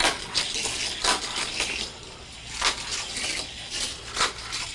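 Hot Wheels track kicker loops snapping as a die-cast car runs through them: a string of faint, sharp plastic clicks, the four strongest spaced about one to one and a half seconds apart, over a light rolling hiss.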